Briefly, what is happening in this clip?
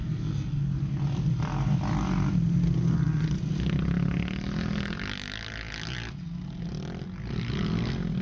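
Motocross dirt bike engines revving and running on the track, the pitch rising and falling again and again as the riders accelerate and back off.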